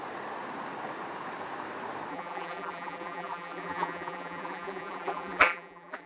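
Steady background hiss with a faint high whine, then a single sharp hand clap about five and a half seconds in, after which the hiss drops away, leaving two small ticks.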